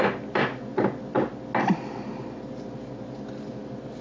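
Small cast-iron skillet knocked down on a wooden cutting board: five sharp knocks in about two seconds.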